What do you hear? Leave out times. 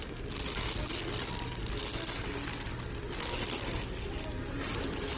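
Clear plastic bags around plush toys crinkling under a hand in a few short rustles, over a steady low background hum.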